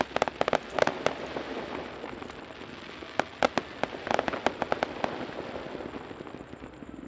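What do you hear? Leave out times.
Fireworks show.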